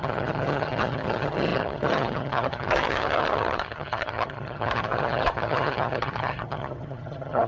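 Car running off a snowy road into a field: a hard jolt with snow and debris striking the body about two and a half seconds in, then rumbling and knocks as it bumps across the rough frozen ground, with another sharp knock about halfway through.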